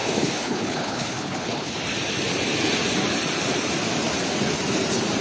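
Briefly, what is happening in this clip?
Steady wash of sea surf breaking on the beach.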